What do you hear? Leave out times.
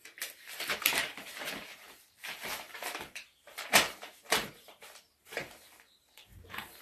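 Plastic bag crinkling and rustling in irregular bursts as a toddler handles it.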